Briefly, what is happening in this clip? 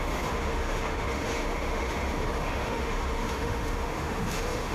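Steady diesel drone at a railway platform as a NSW TrainLink Xplorer diesel railcar draws in.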